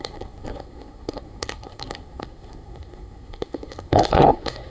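A small wrapper being picked at and torn open: faint scattered crackles, then a loud burst of tearing and crinkling about four seconds in.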